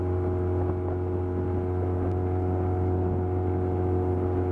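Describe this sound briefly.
Honda 20 hp four-stroke outboard running steadily at speed, a constant hum over the rush of wake and wind.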